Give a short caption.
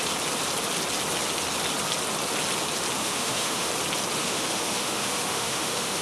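Steady rainfall: an even hiss of rain with a few single drops standing out now and then.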